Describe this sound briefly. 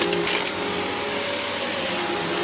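Riccar bagged upright vacuum cleaner running on carpet: a steady motor hum over a rush of air.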